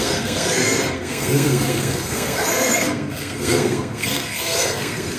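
Rear-wheel-drive electric RC drift cars drifting on carpet: the motors give repeated rising whines with each burst of throttle, over a steady rasp of the hard drift tyres sliding on the carpet.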